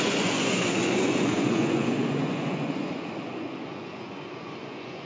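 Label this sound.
airplane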